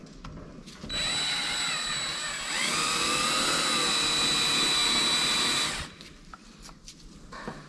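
Cordless drill running for about five seconds, drilling out the plastic rivet heads on a power antenna housing. Its pitch wavers and it picks up speed about two and a half seconds in, then stops. Light handling clicks come before and after.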